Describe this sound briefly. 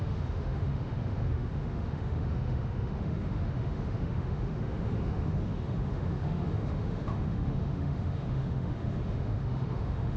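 Steady road traffic noise: a continuous low rumble of vehicle engines.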